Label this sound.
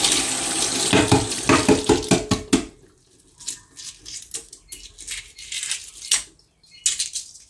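kitchen faucet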